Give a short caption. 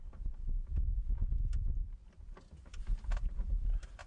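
Wind buffeting the microphone with a low rumble, over the intermittent clicking of a ratchet wrench as a nut at the truck battery is tightened.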